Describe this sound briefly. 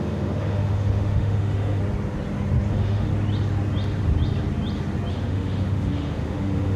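A steady low machine hum runs throughout.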